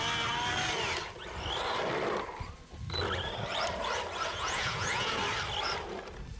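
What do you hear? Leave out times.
Arrma Vendetta 1/8 RC car's brushless motor whining in several bursts of throttle, its pitch sweeping up and down, with the tyres spinning and sliding on wet asphalt as the car does donuts.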